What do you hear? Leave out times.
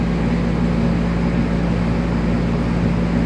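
Steady low machine hum from a running motor, unchanging throughout, with a constant low drone and a fainter higher tone above it.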